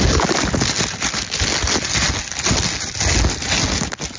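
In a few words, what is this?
rustling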